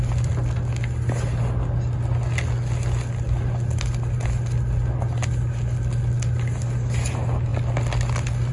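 Hands squeezing and crumbling dyed chalk chunks and powder in a bowl: soft crumbling with many small crisp crackles and clicks, over a steady low hum.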